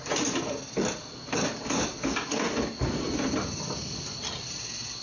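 Dillon RL 550B progressive reloading press being worked by hand: a quick series of sharp metal clicks and clacks from the handle stroke, shell plate and cases, mostly in the first three seconds.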